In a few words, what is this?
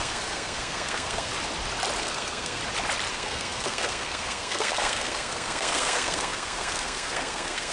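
ambient noise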